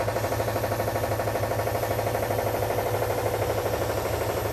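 Pneumatic die grinder running steadily under load as it elongates a hole in a steel chassis bracket: an even whine with a fast, regular chatter.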